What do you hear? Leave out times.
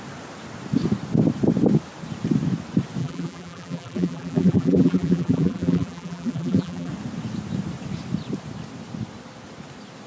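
Hoofbeats of a horse galloping on a dirt track.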